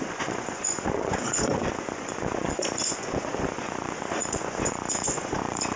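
A German shorthaired pointer puppy and a cat scuffling, with the puppy's collar tags jingling in short bursts. About five and a half seconds in, a low steady rumble sets in.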